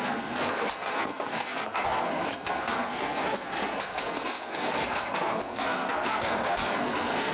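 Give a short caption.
Large hailstones falling hard: a dense, steady clatter of ice striking a carport roof, vehicles and the ground, with many sharper single strikes throughout.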